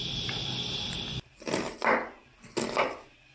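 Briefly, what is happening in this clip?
Kitchen knife chopping through fresh green beans and onion onto a wooden cutting board.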